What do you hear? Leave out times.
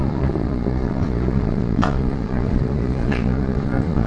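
A passenger train running at speed, heard from inside the carriage: a steady low rumble of wheels on the track.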